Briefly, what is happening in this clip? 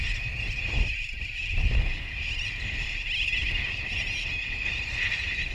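Massed calling of a large tern colony flying overhead: a constant wall of shrill cries from hundreds of birds, with a low rumble of wind on the microphone.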